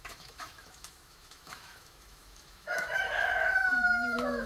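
A rooster crows once about three seconds in: one long call that falls in pitch at the end. Before it, a spatula scrapes faintly against a nonstick pan as a thick curry is stirred.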